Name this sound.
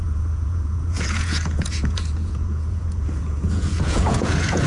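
fishing reel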